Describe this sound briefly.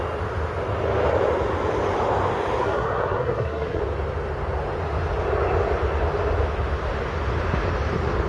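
Diesel engines of a Volvo crawler excavator and Volvo articulated dump trucks running steadily under load as the excavator digs and loads.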